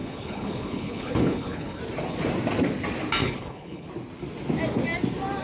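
Bowling ball rolling off a metal bowling ramp and down a wooden lane, a continuous low rumble, with a few sharp knocks.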